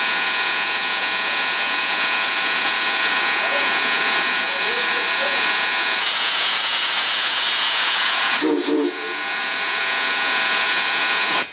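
A standing 2-8-2 steam locomotive hissing steam steadily. About halfway through the hiss grows rougher and fuller, and about three-quarters through the steam whistle gives two short toots.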